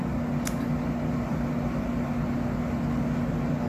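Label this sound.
machine hum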